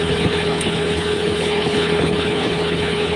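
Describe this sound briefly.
Motorbike engine running at a steady cruising speed with light rattling.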